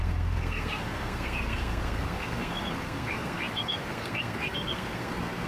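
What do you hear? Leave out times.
Rimu-wood purerehua (Māori bullroarer) whirled on a cord from a long handle.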